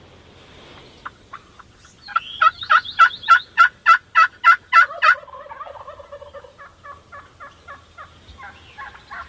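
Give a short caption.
Gould's wild turkeys calling.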